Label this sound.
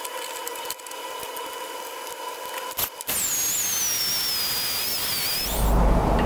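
drill press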